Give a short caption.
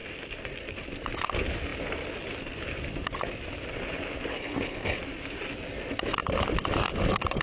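Mountain bike ridden down rocky singletrack: tyres rolling and crunching over rock and gravel.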